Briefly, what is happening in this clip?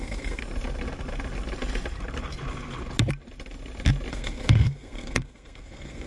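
DN iceboat under sail.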